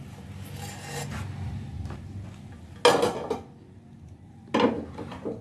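A utensil scraping and knocking on a plate as a grilled toasted sandwich is set down on it. There is a faint rasp first, then two loud scrape-knocks, one about two and a half seconds in and another a second and a half later.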